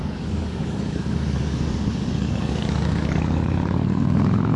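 A motor vehicle's engine running and growing steadily louder, with a pitched engine hum coming up near the end.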